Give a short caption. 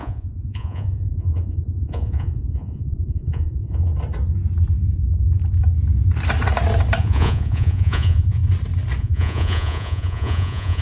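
Metal clinking and rattling of ARP wheel studs being handled and fitted into a front wheel hub flange.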